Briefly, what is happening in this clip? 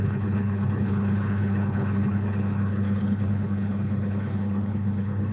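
Electric motor of a chicken cutting machine running steadily, giving a loud, even hum with no cutting strokes.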